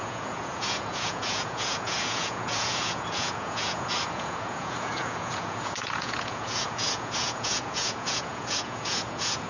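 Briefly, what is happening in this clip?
Aerosol can of Rust-Oleum camo spray paint hissing in bursts as khaki paint is sprayed onto a rifle stock.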